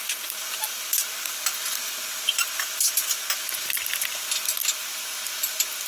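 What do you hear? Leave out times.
Small metal parts clicking and clinking as steel shafts, ball bearings and aluminium pulleys are handled and fitted by hand into 3D-printed plastic plates. The clicks are sharp, irregular and come in clusters.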